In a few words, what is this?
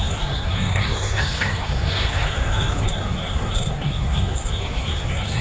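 bird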